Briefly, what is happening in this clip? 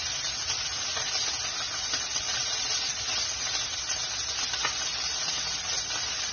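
Salmon fillets frying in a non-stick pan, sizzling steadily.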